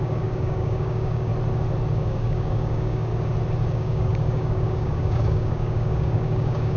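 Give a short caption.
Steady low drone of engine and road noise heard inside a vehicle's cab while cruising at highway speed.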